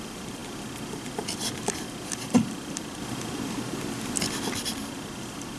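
Small knife slicing a tiny octopus tentacle on a miniature wooden cutting board: faint scratches and clicks as the blade cuts through and touches the wood, with one sharper tap about two and a half seconds in.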